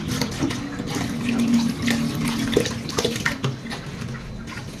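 Kitchen tap running into a steel bowl of long green beans in a stainless-steel sink, with small splashes and clinks as hands swish and rinse the beans.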